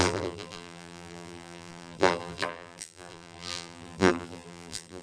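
Stainless-steel parts of an automatic sampler being handled and set down on a wooden workbench: about five sharp knocks and clunks of metal against wood, spaced irregularly.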